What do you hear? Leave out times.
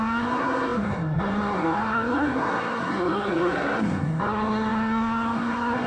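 RC short course truck's motor and drivetrain running hard, heard from on board, its pitch repeatedly rising and falling with the throttle.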